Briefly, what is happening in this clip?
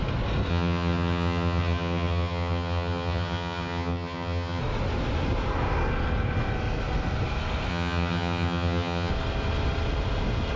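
Suzuki V-Strom 650 XT's 645 cc V-twin engine running at a steady road speed under loud wind rush on the on-board microphone, its pitch shifting only a little.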